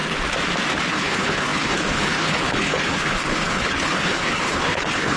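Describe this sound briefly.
Steady rain falling, an even hiss with scattered louder drops ticking at irregular intervals.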